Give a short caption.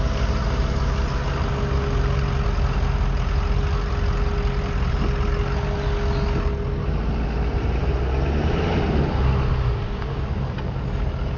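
2011 Ford F350 pickup's engine idling, a steady low drone with a constant hum.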